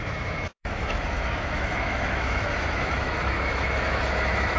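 Steady motor-vehicle engine and road noise, a low rumble with a faint steady hum, briefly dropping out just under a second in.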